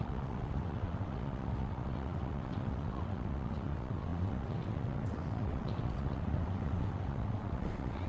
Park ambience in Moscow
Children's park in Moscow, distant traffic. May 2015.
ZOOM H2n
ambience, field-recording, kids, moscow, park